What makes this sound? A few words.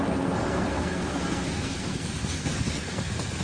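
freight train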